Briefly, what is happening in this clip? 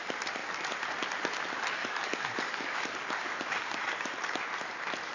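Audience applauding: many people clapping together after an acceptance speech.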